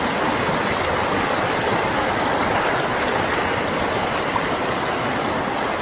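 Fast-flowing stream water rushing steadily.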